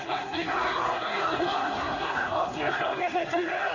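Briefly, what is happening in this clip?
Several people's voices calling out and chattering over one another in an indoor arena.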